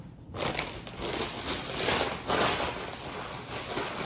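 Plastic bag of tortilla chips crinkling as it is handled, starting about half a second in.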